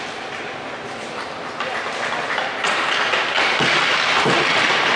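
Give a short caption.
Spectators clapping in an ice rink.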